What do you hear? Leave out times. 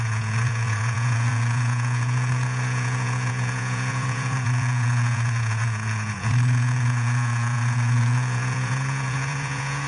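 Honda CRF450X's single-cylinder four-stroke engine pulling hard up a winding road.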